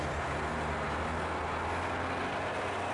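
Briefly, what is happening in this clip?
Loaded covered hopper cars of a limestone freight train rolling past: a loud, steady rumble of steel wheels on the rails.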